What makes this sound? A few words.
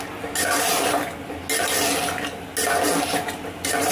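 stirring spoon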